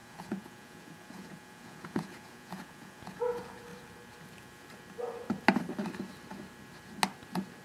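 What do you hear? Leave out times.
Irregular light clicks, taps and rubbing from needle-nose pliers and fingers working a rubber fuel line through the grommet of a small plastic fuel tank.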